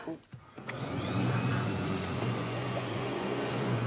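A water-filtration vacuum cleaner is switched on with a click about a second in. Its motor spins up with a faint rising whine, then runs with a steady hum.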